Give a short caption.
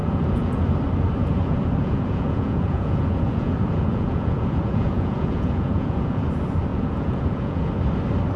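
Steady low rumble of road and engine noise inside a car's cabin, driving at highway speed.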